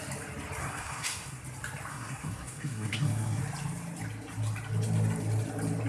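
Water splashing and trickling into a small garden pond from an inflow and a concrete dolphin fountain's spout. A low hum runs underneath and grows louder in the second half, with a couple of faint clicks.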